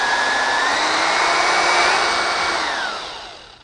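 Corded electric drill spinning a plastic wine whip inside a glass carboy of wine to degas it. The motor whines steadily, steps up in pitch about a second in, then winds down and stops near the end.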